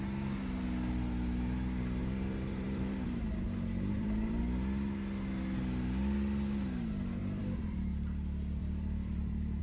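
Can-Am Maverick X3 side-by-side's engine under way, its revs rising and falling several times as the throttle is worked, then holding steady near the end.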